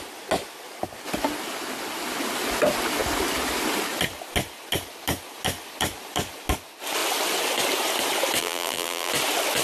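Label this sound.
tool strikes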